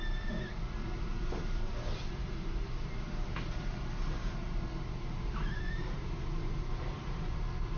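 Steady low mechanical hum and rumble, with two brief high squeaks, one just after the start and one about five and a half seconds in.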